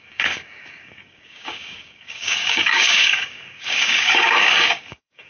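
A sharp knock, then two long, loud crunching rustles of dry bamboo leaves and scraps pushed across the floor by hand.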